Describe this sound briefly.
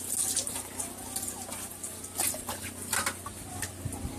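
Water poured from a small plastic bowl over a person, splashing onto a concrete floor.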